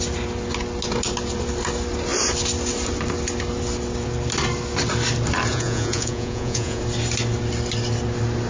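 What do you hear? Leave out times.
Small metal carburetor parts and the carburetor body being handled on a workbench: scattered light clicks, taps and clinks.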